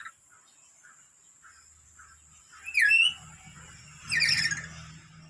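Black-capped lory calling: a brief call at the start, then two loud, shrill squawks about three and about four and a half seconds in.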